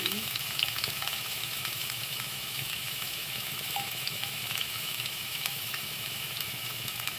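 Chopped garlic frying in hot cooking oil in a pan: a steady sizzle with many small scattered pops.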